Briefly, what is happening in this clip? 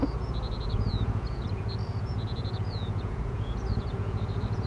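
Honeybees buzzing in a steady hum as many fly in and out of a row of hive entrances. Faint high chirps run over it throughout.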